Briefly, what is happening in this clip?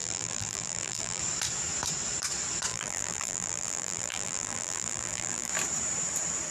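Sharp wooden knocks in four bursts of several strokes each, a blade chopping thin firewood into kindling on a wooden block. A steady high-pitched insect chirr runs underneath.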